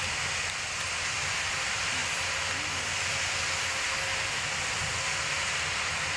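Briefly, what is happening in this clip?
Shantui DH17C2 crawler bulldozers running steadily while pushing wet soil with their blades: a continuous low engine rumble with an even hiss over it.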